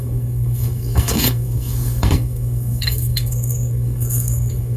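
Tiny nail-art rhinestones tipped out of a small glass vial into a white paint palette: a few light, separate clinks and rattles as they land.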